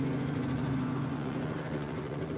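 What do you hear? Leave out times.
Small helicopter descending to land, its rotors and engine running loud and steady.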